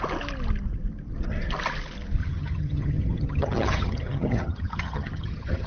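Redfish thrashing at the surface as it is scooped into a landing net, with several water splashes, the clearest about one and a half and three and a half seconds in.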